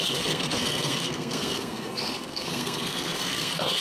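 Radio-controlled Clod Buster-style monster trucks racing on dirt: the high whine of their electric motors and gear drives, dipping and coming back as the throttle changes.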